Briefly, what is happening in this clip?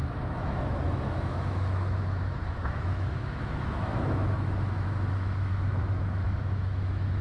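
An engine running steadily with a constant low hum under a broad wash of noise.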